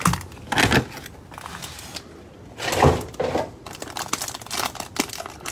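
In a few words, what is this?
plastic wrapper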